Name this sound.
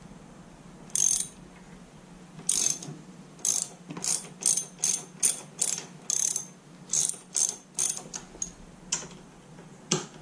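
ratchet wrench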